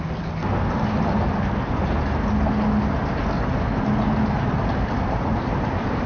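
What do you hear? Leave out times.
A steady low motor hum over a rushing background noise.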